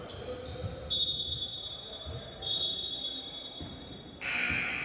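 Basketball dribbled on a gym floor, with sneakers squeaking on the hardwood twice in long high squeals. A sudden burst of crowd noise comes near the end.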